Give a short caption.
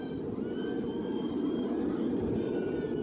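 Riders screaming and yelling on a flipping, spinning thrill ride, many short rising and falling cries over a steady low rush of ride noise.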